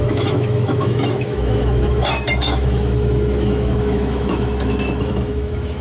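Dishes and cutlery clinking: a quick cluster of clinks a little over two seconds in and a single clink at about four and a half seconds, over a steady hum.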